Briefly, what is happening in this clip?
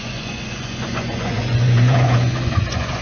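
1995 Toyota Tacoma's 2.7-litre four-cylinder gas engine idling steadily, with scattered light clicks.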